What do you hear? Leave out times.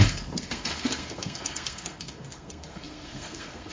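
Toy poodle's claws clicking and pattering on a hard floor as it walks.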